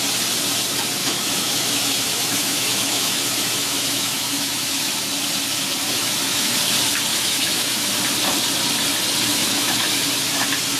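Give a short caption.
Steaks searing in a hot skillet with butter.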